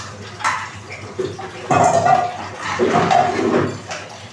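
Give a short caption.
Water splashing and pouring as metal pots and plastic basins are washed and rinsed by hand, in uneven bursts with occasional knocks of the pans.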